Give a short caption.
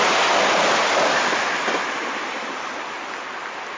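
JR Central 383 series limited-express electric train running across a steel girder bridge.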